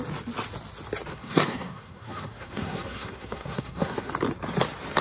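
Cardboard box flaps being bent open and paper packing rustling as hands dig into a mail box, with irregular light knocks and scrapes of cardboard.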